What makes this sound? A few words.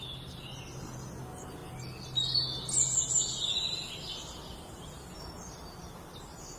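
bird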